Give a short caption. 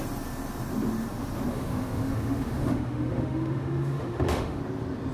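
Interior running sound of a JR 185 series electric train.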